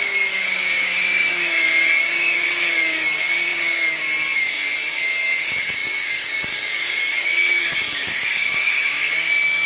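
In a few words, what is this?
angle grinder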